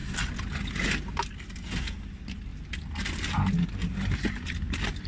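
Paper food wrappers crinkling and rustling as they are handled, in irregular little crackles over a steady low rumble inside a car.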